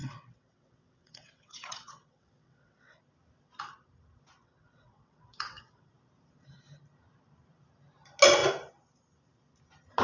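Stainless steel bowls, a steel mug and a ladle clinking and knocking against each other and the countertop, about one knock every two seconds, the loudest about eight and a half seconds in.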